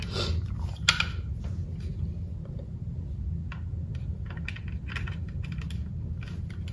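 Scattered light clicks and taps from handling a Trinity 2 handheld tuner and plugging its USB updating cable in, the sharpest click about a second in, over a low steady hum.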